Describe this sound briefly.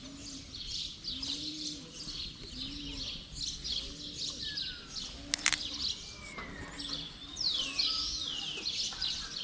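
A chorus of small birds chirping constantly, with a dove cooing over and over in a low voice.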